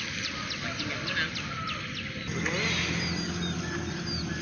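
Outdoor ambience with small birds chirping: a quick run of short high chirps at first, then scattered chirps. About halfway a steady low hum comes in.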